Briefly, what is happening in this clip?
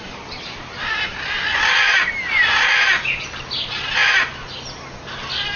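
Birds chirping and calling all through.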